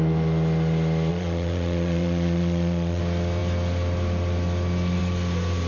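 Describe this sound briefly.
Outboard motor of a small boat running steadily while underway, a low even engine note.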